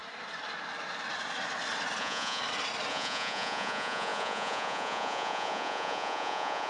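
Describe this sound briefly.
LNER Class A3 steam locomotive Flying Scotsman passing at speed with its train of coaches.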